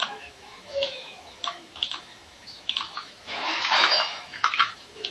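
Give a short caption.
Scattered, irregular clicks of a computer mouse.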